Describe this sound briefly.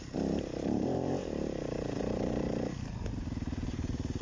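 Yamaha enduro dirt bike engine ridden hard on a rough trail, its revs rising and falling constantly with the throttle.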